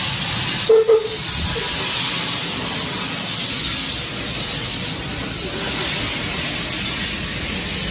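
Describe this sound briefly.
Small tank steam locomotive moving off and passing at low speed.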